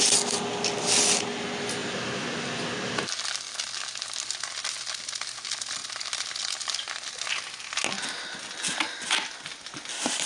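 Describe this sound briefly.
Microwave oven humming as it heats a bowl of soup.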